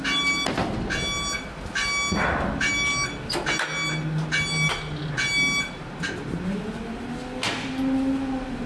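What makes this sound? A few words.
warning beeper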